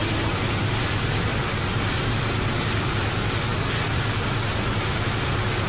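Steady workshop background noise: an even hiss over a low, constant hum.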